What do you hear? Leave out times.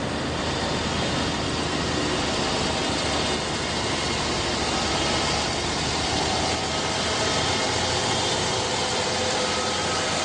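Diesel engines of a column of large modern tractors driving past one after another, a steady, continuous engine noise with the low engine tone shifting as each machine goes by.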